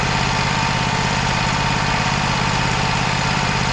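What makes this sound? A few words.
sawmill engine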